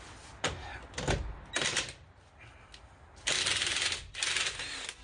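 Cordless impact wrench loosening the wheel nuts on a car's front wheel: two short bursts of rapid hammering rattle a little over halfway in, after a few short knocks.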